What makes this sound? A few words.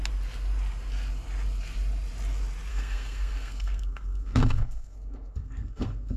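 pressure sprayer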